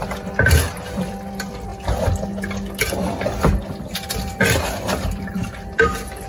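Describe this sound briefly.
A wooden spoon stirring wet chicken stew in a cooker pot, with irregular knocks and scrapes of the spoon against the pot and the stew's wet sloshing. A faint steady low hum runs underneath.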